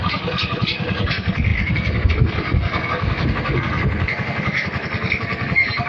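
A small engine running steadily with a fast, even firing beat, loud and close.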